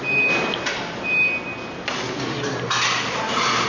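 Tableware clattering at a meal table: spoons and metal bowls clinking, with a sharp click about two seconds in and short noisy rustles.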